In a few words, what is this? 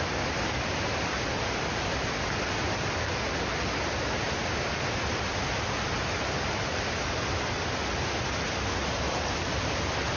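water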